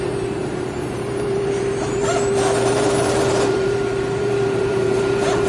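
CNC router spindle running with a steady hum while milling a wooden door panel. Rougher cutting noise comes in about two seconds in and again near the end, with a faint rising whine during the first cut.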